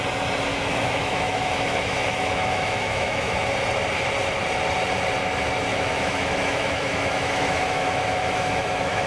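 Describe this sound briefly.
Gleaner S96 combine running steadily under load while harvesting soybeans: a constant machine drone with a few steady tones over an even rushing noise.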